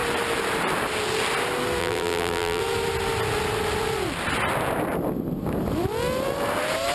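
Electric motors and propellers of an FPV quadcopter, whining as heard from its onboard camera with wind rushing over the microphone. The whine holds a steady pitch, drops away about three and a half seconds in as the throttle comes off, then climbs sharply back up a second and a half later.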